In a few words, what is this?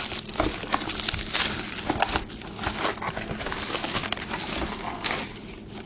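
packing paper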